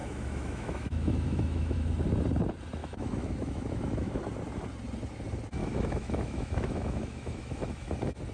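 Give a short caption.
Motorcycle on the move: a steady low engine drone under heavy wind buffeting on the microphone.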